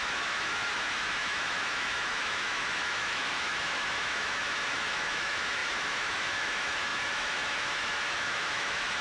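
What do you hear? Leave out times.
Onboard sound of a Caipirinha 2 fixed-wing FPV drone in flight: the steady whine of its electric motor and propeller over a constant rush of airflow.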